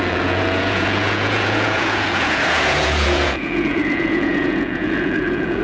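Car engine running as the patrol car drives through strong wind: a loud rush of noise over a low engine drone. About three and a half seconds in it changes abruptly to a steadier drone with a thin wavering tone, as heard inside the car.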